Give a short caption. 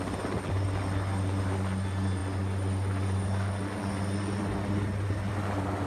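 Sikorsky S-58ET cargo helicopter, a turbine conversion of the S-58, hovering close overhead with a load slung on a long line: a steady, loud rotor and engine noise.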